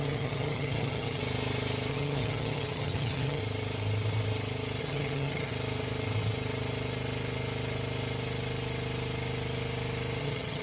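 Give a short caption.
Air/hydraulic pump running steadily, driving the hydraulic ram of a Tubela Model 3 tube bender as it bends a 42.4 mm steel tube sleeved with 33.7 mm tube.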